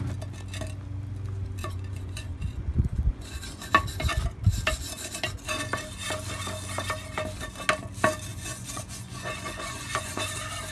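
Wire brush scraping rust off a hot Wagner cast iron pan in quick, irregular metallic strokes. It starts about three and a half seconds in, after a few soft knocks as the pan is moved out of the fire with a metal poker.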